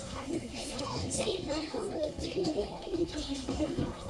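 A group of children talking and calling out at once, many high voices overlapping into steady chatter.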